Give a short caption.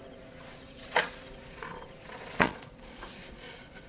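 Light wooden knocks and clicks as bamboo furniture parts are handled and fitted.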